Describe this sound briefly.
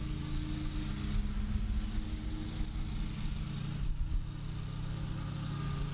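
Husqvarna Z560 commercial zero-turn mower's engine running steadily as the mower cuts.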